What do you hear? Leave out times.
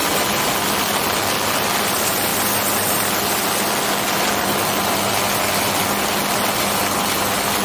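Hirth F33 single-cylinder two-stroke engine running steadily and driving the propeller of a MiniMax ultralight in flight, with a loud rush of air over the helmet-mounted microphone in the open cockpit.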